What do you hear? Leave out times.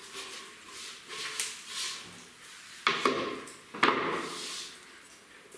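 Wooden knocks and handling noise of a plywood drawer box being fitted under a workbench: light taps and scraping.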